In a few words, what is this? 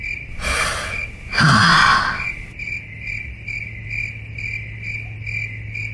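cricket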